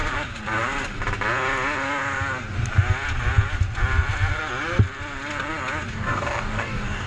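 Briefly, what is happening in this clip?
Off-road buggy's engine racing at full load over a rough dirt track, revving up and dropping again and again as the driver works the throttle through the bends, with knocks and rattles from the jolting frame.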